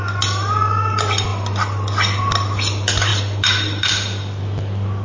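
Steel spoon clinking against a bowl as grated carrot is spooned in: several sharp clinks, the loudest two about three and three and a half seconds in, over a steady low hum.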